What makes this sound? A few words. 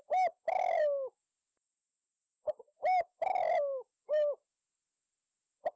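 spotted dove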